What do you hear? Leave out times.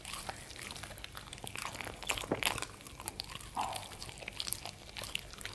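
A dog chewing and nibbling a soft homemade ube roll treat held out in a gloved hand: quiet, irregular clicks of chewing.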